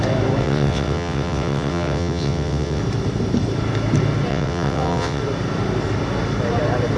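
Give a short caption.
City street ambience: a steady low hum of road traffic under quiet murmuring voices from a seated crowd.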